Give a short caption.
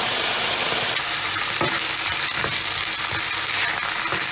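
Meat and onions sizzling in a hot frying pan.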